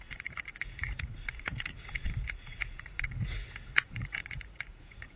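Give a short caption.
Footsteps and gear rattling as an airsoft player moves: irregular sharp clicks and knocks throughout, over a low rumble that comes and goes.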